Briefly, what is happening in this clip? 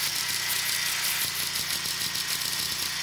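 Predator generator engine running steadily under load on wood gas.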